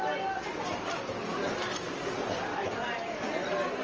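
People talking in a busy fish market, with a few short knocks as fish are chopped on an upright boti blade.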